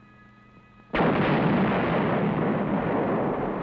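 Demolition charges blowing up a factory smokestack: a sudden blast about a second in, followed by a long, heavy rumble that fades only slowly.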